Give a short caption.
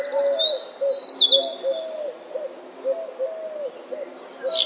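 Morning birdsong from several birds.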